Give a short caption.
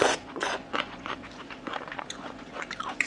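Close-miked eating of skewered oysters: bites and chewing in irregular bursts.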